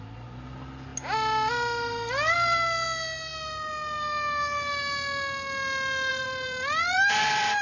Fire Truck w-Siren & Air Horn
sirens, horn, fire, emergency, firetruck, fire-truck, police, 911, ambulance, alarm, siren